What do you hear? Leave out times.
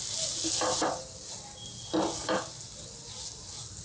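Wooden spatula stirring and scraping onion-tomato masala with spice powders around a stainless steel kadai, several short strokes, over oil sizzling as the masala fries.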